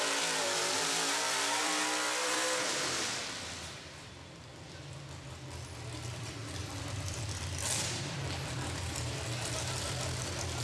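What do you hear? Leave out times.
Pro stock mini pulling truck's engine held at high, steady revs under full load while pulling the sled.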